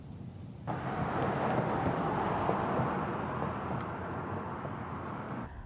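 Insects droning steadily for about the first second, then, from a sudden edit, a loud even rushing noise, like a passing vehicle or wind, that slowly fades.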